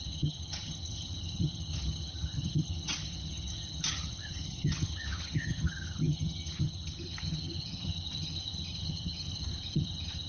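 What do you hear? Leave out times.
Steady insect chorus, several shrill high tones held together without a break.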